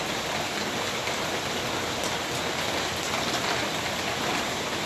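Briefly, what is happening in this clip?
Steady rain falling on a wet concrete patio, with scattered sharper ticks of single drops.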